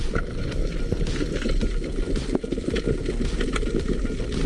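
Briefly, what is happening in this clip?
Muffled underwater noise picked up through a camera's waterproof housing: a dense low crackling and rumbling of water moving around the camera, with scattered sharp clicks.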